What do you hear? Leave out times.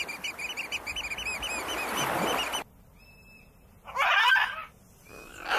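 Surf washing in, swelling and fading, under a fast run of high repeated bird chirps. After an abrupt cut come short thin whistles and three loud harsh bird squawks, the first the loudest.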